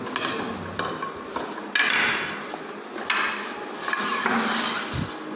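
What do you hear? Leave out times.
Wooden cricket stumps knocking together as they are handled and pulled out of their plastic carry bag, with a few sharp wooden knocks amid bursts of bag rustling.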